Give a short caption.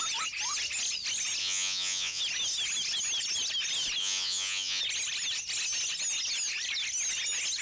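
A dense chorus of many small songbirds chirping and trilling at once.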